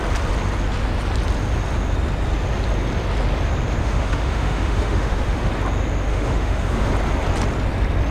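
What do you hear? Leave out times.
Outdoor waterside ambience made up of wind rumbling on the microphone and a steady background wash, with a few brief louder gusts.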